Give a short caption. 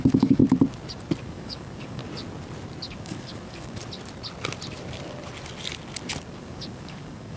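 Hand digging in compacted garden soil with a weeding tool while leeks are pulled: irregular scrapes, clicks and rustles of soil and leaves.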